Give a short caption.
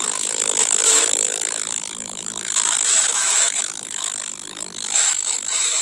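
Porsche 992 Carrera 4S at speed on a soaked track, heard from inside the car. A loud hiss of tyre spray and wind sits over its twin-turbo flat-six engine, swelling and easing with throttle and braking.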